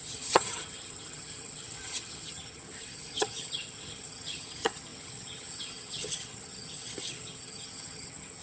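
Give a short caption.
Insects, most likely crickets, keeping up a steady high-pitched drone, broken by about a dozen irregular sharp knocks and clicks.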